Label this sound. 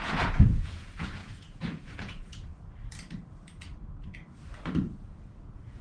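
T-square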